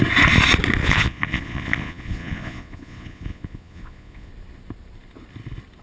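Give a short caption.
Small water sounds and knocks around a stand-up paddleboard drifting on calm sea.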